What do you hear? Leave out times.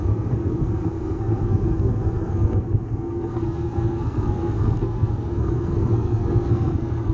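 Steady low rumble of riding a bicycle along a concrete cycleway, with wind on the bike-mounted camera's microphone and tyre noise.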